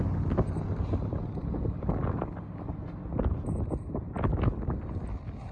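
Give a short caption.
Wind buffeting the microphone in loud, irregular gusts, the loudest sound throughout. Under it, the 5.7-litre V8 of a 2003 Chevrolet Corvette drives away.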